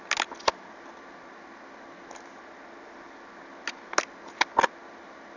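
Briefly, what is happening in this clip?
Pages of a paperback art book being turned by hand.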